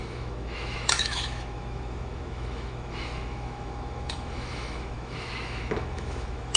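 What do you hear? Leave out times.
Steady low machine hum with a faint high whine, broken by a few sharp clicks and crackles of a clear plastic tub being handled.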